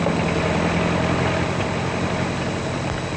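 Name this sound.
engine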